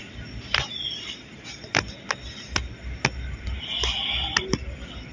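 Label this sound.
clicks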